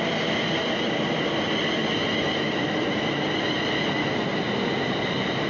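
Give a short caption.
London Northwestern Railway Class 350 Desiro electric multiple unit running slowly past. A steady rumble of wheels on rails.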